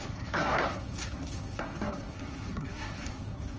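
Hard plastic parts of an OKM EXP 6000 metal detector being handled and fitted together: a few short clicks and knocks, the loudest just under a second in.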